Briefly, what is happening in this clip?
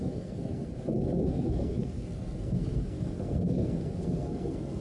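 Muffled thunderstorm sound: low rumbling thunder over rain.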